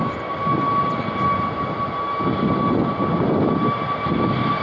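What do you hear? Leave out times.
A TUI Boeing 737 MAX 8's jet engines spooling up for the takeoff roll.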